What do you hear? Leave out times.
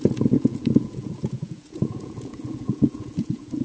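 Muffled underwater sound picked up through a camera held below the surface: a low rush of water and bubbling.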